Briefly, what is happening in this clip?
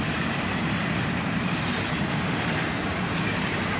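Tank cars and covered hoppers of a Norfolk Southern mixed freight train rolling past: a steady, loud rumble of steel wheels on rail, with irregular clicking clatter from the wheels.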